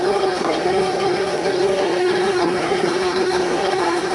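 KitchenAid stand mixer running at its lowest stir speed, its motor giving a steady, even hum as the wire whisk turns through powdered sugar.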